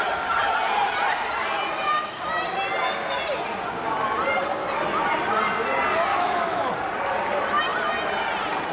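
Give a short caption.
Voices carrying across an athletics stadium, calling and shouting without a break.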